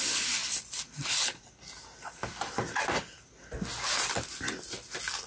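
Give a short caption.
Cardboard box and clear plastic bag being handled.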